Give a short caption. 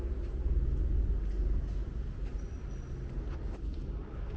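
Outdoor street ambience.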